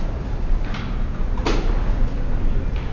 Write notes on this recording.
hum of the building with its open staircase; steps and voices over 3 floors; bus station roaring outside; the recordings were made in the context of the podcast project with Yes Afrika Women Forum